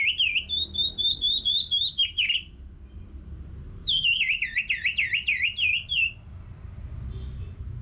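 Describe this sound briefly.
Orange-headed thrush (anis merah) singing.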